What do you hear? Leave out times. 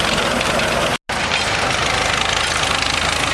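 Narrow-gauge diesel locomotive engine running steadily at a low idle.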